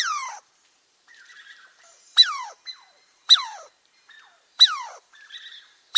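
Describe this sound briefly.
Squirrel calls.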